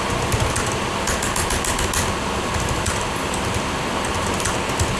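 Typing on a computer keyboard: an irregular run of light key clicks, thickest about one to two seconds in.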